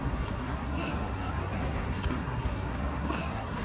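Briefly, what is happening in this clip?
Small birds chirping in short high calls, in a few brief clusters over a steady low rumble.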